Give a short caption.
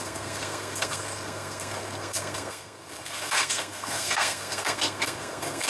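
Scattered clinks and knocks of metal parts and tools being picked up, moved and set down on a workbench.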